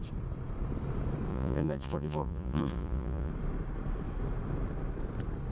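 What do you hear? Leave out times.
Motorcycle riding at highway speed: wind rushing over the rider's microphone over engine and road noise, steady throughout.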